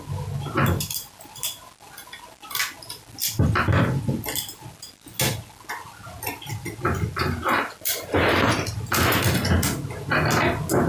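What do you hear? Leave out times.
K'nex plastic rods and connectors clicking and snapping together as they are handled and fitted, a run of irregular sharp clicks and small rattles.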